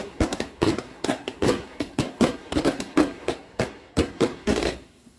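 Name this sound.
firework cake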